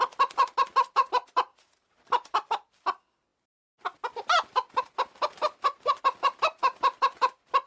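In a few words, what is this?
chicken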